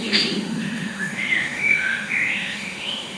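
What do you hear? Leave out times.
Woodland songbirds chirping and warbling faintly and continually, over a low hum that comes and goes. A few short clicks are scattered through it, fitting fox cubs scrabbling in dry leaves.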